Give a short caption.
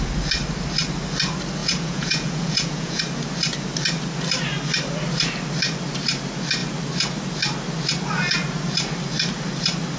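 Turn-signal flasher ticking.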